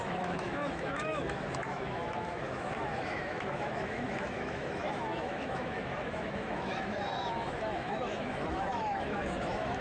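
Crowd chatter in the stands of a baseball stadium: many spectators talking at once in a steady babble, with no one voice standing out.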